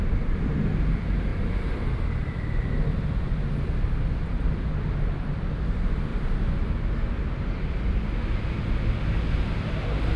YongJing Park, Taipei City - The park at night
The park at night, Traffic Sound, the sound of Aircraft flying through
Please turn up the volume a little. Binaural recordings, Sony PCM D100+ Soundman OKM II
Zhongshan District, Taipei City, Taiwan, 15 April 2014